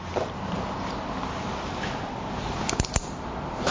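Steady room background noise with a few sharp clicks about three seconds in.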